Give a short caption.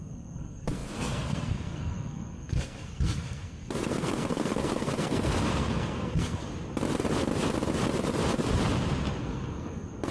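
Aerial firework shells bursting one after another in a display.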